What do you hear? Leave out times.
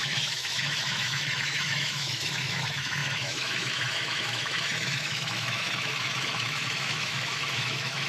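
Garden hose spraying a stream of water into a plastic drain inspection chamber, with water splashing and gushing through the chamber as the toilet-paper blockage breaks up and flushes away down the drain.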